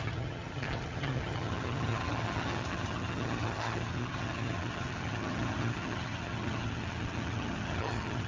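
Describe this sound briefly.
Doosan DX55W wheeled excavator's diesel engine running steadily.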